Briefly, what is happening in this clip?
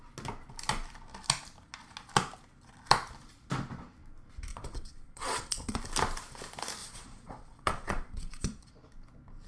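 A trading-card box being opened and its packaging handled: a string of sharp clicks and knocks of cardboard and plastic.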